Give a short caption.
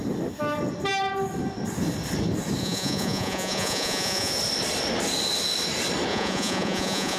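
A diesel-hauled test train worked by two Class 37 locomotives (English Electric V12 diesel engines) passing close by.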